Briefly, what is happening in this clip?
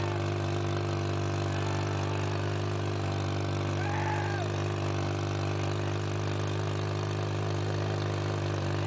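Chopper motorcycle engine held at a steady, unchanging speed during a burnout, the rear tyre spinning in place and throwing thick smoke. It runs loud and even, with no rises or drops in revs.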